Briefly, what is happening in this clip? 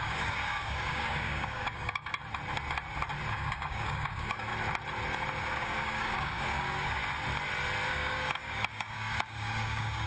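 Race car on slick tyres driving at speed, heard from a camera in the wheel well: the engine's pitch rises and falls as it speeds up and slows, over a steady rush of tyre and wind noise, with a few brief dips in loudness.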